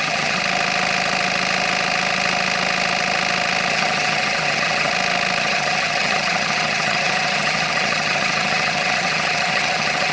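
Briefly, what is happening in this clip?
Nissan Navara D22's 3.0-litre four-cylinder turbo diesel idling steadily with a loud diesel clatter, heard with the bonnet open.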